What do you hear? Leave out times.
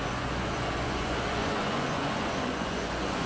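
Hidromek HMK 640 wheel loader's diesel engine running as the machine works.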